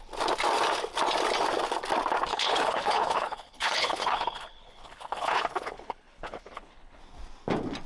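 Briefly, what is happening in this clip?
Lumps of iron ore, roasted on a bed of embers, raked and shovelled onto a sheet-metal tray: a loud, continuous clatter of stone knocking on stone and scraping on metal.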